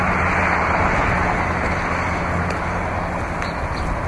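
Steady low hum under an even hiss, with no distinct sounds.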